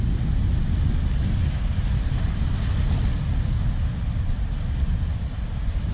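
Surf washing and foaming over shoreline rocks, mixed with wind buffeting the microphone as a steady low rumble; the wash swells about two and a half seconds in.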